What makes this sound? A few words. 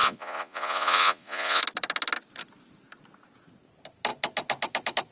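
hand tool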